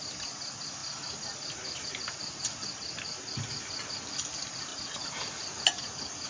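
Crickets chirping in a steady, evenly pulsed high trill, with a few sharp clicks, the loudest two near the end.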